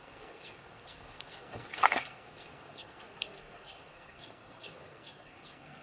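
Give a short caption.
Hands smoothing and pressing wet clay, soft squelching with a few louder wet slaps.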